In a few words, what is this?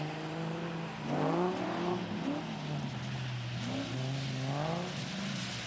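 car engine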